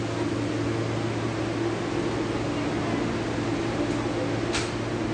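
Steady hum inside an R160B Siemens subway car, from its air conditioning and onboard equipment, with a couple of brief high clicks near the end.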